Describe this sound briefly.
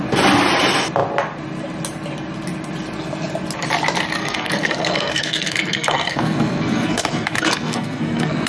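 Kitchen handling noise: a box and plastic food packaging handled on a countertop.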